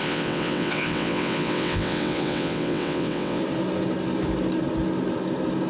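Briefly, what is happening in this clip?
Noodles sizzling in a frying pan on a gas hob.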